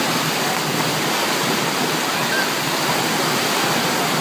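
Wave pool's artificial waves breaking and churning: a steady rush of water with faint distant voices of swimmers and a single brief tick just under a second in.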